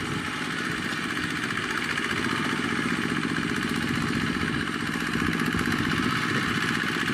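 Two-wheel walking tractor's single-cylinder diesel engine running steadily with an even, pulsing chug while it pulls a trailer loaded with sacks of rice.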